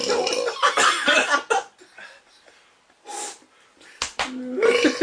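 Men laughing hard for about two seconds, then a lull broken by two sharp knocks, and another loud burst near the end.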